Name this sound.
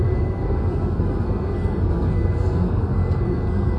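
machinery hum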